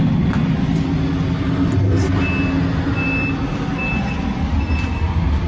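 Reversing alarm of a vehicle backing up, a high single-pitch beep repeating about once a second, over a steady low engine rumble.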